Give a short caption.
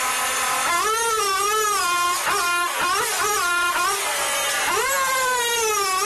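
Gas-powered earth auger engine running hard as it bores into wet clay, its pitch rising and dipping over and over as the load on the bit changes.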